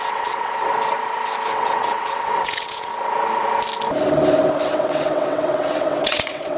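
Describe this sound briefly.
Spray paint hissing onto a diecast model car body.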